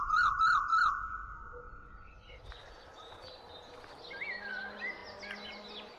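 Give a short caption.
Birds calling.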